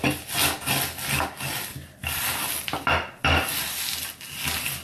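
Wooden rolling pin rolled back and forth over a sealed plastic zip-lock bag of pork rinds, crushing them into crumbs: repeated rolling and rubbing strokes, with two louder sharp knocks about three seconds in.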